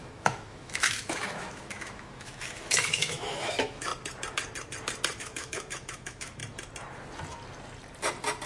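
A few knocks and scrapes as eggs are cracked into a stainless steel bowl, then a utensil whisking them, clicking against the bowl in rapid, even strokes, about six a second, with a brief pause before the end.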